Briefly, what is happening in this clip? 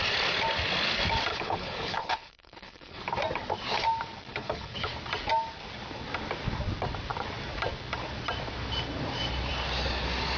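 Electric motor of a Traxxas Mini Slash 1/16 RC truck whining in short throttle bursts, mixed with repeated bursts of crunching, rustling noise as it drives and slides on snow.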